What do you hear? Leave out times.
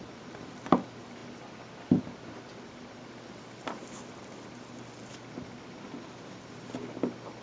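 Fingers squeezing and tearing apart lumps of wet paper pulp (paper clay made from shredded paper blended with glue and water), giving irregular soft squishes and crackles, a few of them louder.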